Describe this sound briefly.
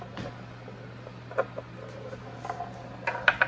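A steel ball rolling down a wooden roller-coaster track, clicking and knocking against the wooden stick rails as it zig-zags down the plywood slopes.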